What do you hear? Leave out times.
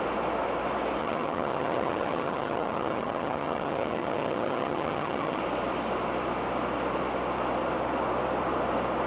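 Steady cruising sound of a 1987 Dodge Daytona Shelby Z at light throttle: the turbocharged 2.2-litre engine's low hum under an even wash of road and wind noise.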